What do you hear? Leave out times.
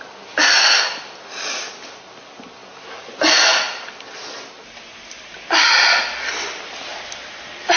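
A woman breathing hard during a bodyweight workout.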